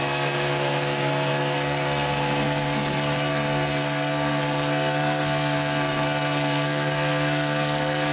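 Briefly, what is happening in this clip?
Small Honda GX35 four-stroke engine of a mini garden tiller running steadily.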